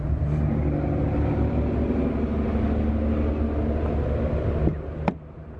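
Steady low rumble of a running vehicle engine. Near the end it is cut by a click and then a sharp click, and the rumble drops noticeably after them.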